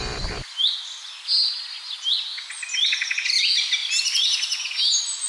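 Forest birds calling: short high whistled notes repeated about once a second, with a busier run of quick chirps and trills in the middle.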